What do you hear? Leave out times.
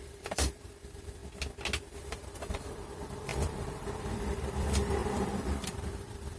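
Small screws being driven back into a laptop's plastic bottom cover with a precision screwdriver: scattered clicks and taps of the driver and screws against the case.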